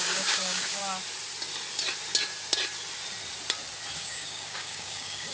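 Tinned mackerel frying and sizzling in a pan as it is stirred with a spoon, with a few sharp clicks of the spoon against the pan between about two and four seconds in.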